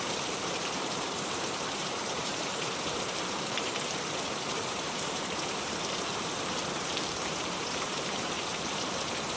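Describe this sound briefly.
Heavy rain falling steadily: an even hiss with scattered sharp drop ticks.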